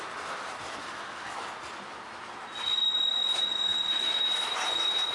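Freight train's covered hopper cars rolling past on steel wheels. About halfway through, a steady high-pitched metallic squeal starts from the passing cars and holds for nearly three seconds, louder than the rolling.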